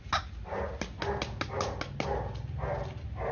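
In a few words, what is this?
puppy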